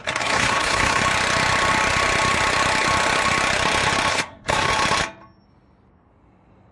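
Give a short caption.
Impact wrench with a 39 mm socket hammering the axle nut onto a Toyota Land Cruiser 200's front CV (Birfield) spindle, run on its lower power setting to seat the nut.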